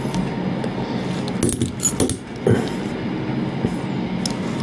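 Small metal clicks and clinks from a Schlage-style lock cylinder being handled and turned over in the fingers: a quick cluster of four sharp ticks from about one and a half to nearly three seconds in, and one fainter tick later.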